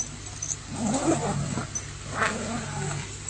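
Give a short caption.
Hands handling a nylon backpack, opening its zippered compartments: the fabric rustles and scrapes irregularly, with a few louder handling noises.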